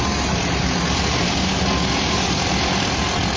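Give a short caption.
Steady drone of construction machinery, a heavy engine running at a constant pace, over a wash of street noise.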